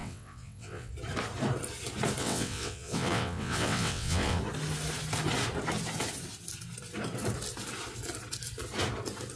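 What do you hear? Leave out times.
Hands crushing and sifting crumbled dyed gym chalk: gritty crunching and rustling of chalk lumps and powder, with irregular small crackles as pieces break.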